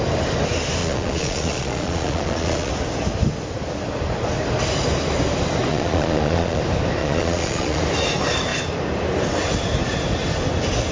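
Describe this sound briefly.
Autorack cars of a passing freight train rolling by on curving track: a steady rumble of wheels on rail with scattered clanks.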